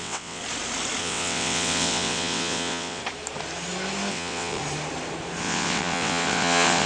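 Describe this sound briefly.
Audi A1 hatchback driven hard through a tight barrier course, its engine note holding and changing pitch in steps as it is worked through the bends.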